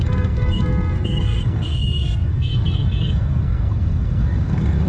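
Several motorcycle engines running steadily as the bikes ride slowly past. Horns sound a series of short and longer beeps at different pitches in the first three seconds.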